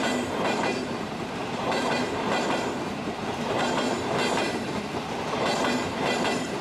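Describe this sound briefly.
Passenger train of Trenes Argentinos blue-and-white coaches hauled by the CKD 8G diesel locomotive passing at close range.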